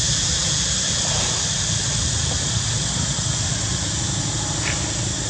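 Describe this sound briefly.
Steady outdoor ambience: a high, even drone of insects over a low rumble.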